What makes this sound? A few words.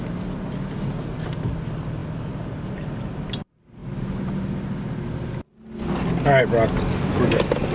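truck engine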